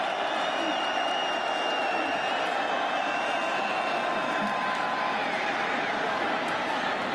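Football stadium crowd noise: a steady wash of many voices from the stands, holding level through a play.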